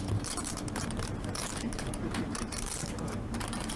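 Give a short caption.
Poker chips clicking irregularly as they are handled and shuffled at the table, over a faint steady room hum.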